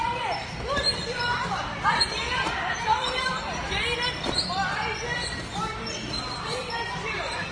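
Indistinct voices and shouts echoing through a large indoor hall, overlapping throughout, with occasional dull thumps of bodies landing on trampoline beds.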